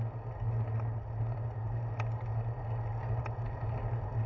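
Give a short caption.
Bicycle rolling along a paved path heard through a handlebar-mounted GoPro Hero 4: a steady, loud low rumble of wind and road vibration, with occasional light clicks and rattles from bumps.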